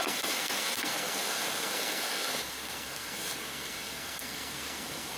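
Steady rushing water ambience, like a nearby stream, with a few sharp knocks in the first second. About halfway through the ambience drops to a quieter, lower rush.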